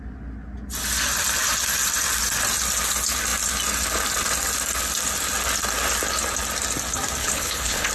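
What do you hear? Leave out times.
Salmon patties frying in hot oil in a skillet, sizzling. After a few faint clicks.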